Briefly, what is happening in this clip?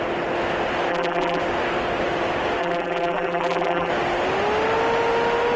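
Electric motor and propeller of an RC flying wing, heard from a camera on the airframe over heavy wind rush.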